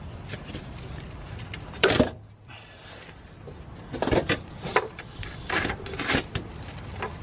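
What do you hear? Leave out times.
Old exhaust downpipe being worked free from under a Ford Focus ST: irregular metallic clunks, knocks and scrapes as the pipe is twisted and pulled back against the underbody, with a few sharper bangs.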